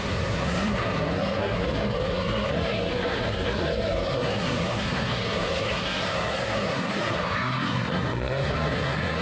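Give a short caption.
5-inch FPV racing quadcopter's motors and tri-blade propellers whining.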